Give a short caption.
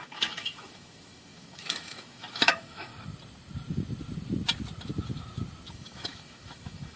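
A metal skid plate being pushed and shifted by hand against a Yamaha WR250R's underside while test-fitting it: scattered light clicks and knocks.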